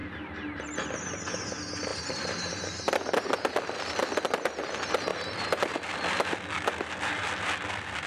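Fireworks display: a high whistle slowly falling in pitch from about half a second in, then a rapid run of bangs and crackles from about two and a half seconds in.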